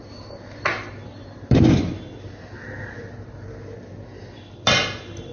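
Metal cookware clanking: a pressure cooker knocked against the rim of an aluminium pot while biryani is tipped out, and a metal skimmer ladle striking the pot as the rice is stirred. There are four sharp clanks, the loudest about one and a half seconds in and the last about four and a half seconds in.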